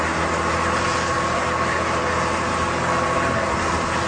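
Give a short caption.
An engine running steadily at a near-constant speed.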